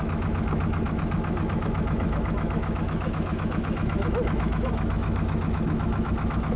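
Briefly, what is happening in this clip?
Rescue boat's engine idling steadily while the boat lies alongside people in the water.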